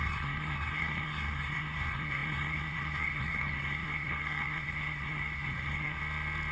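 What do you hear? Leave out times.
Flex-wing microlight trike's engine and propeller running at a steady pitch in level flight.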